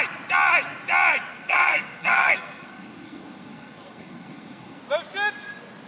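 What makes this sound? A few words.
voice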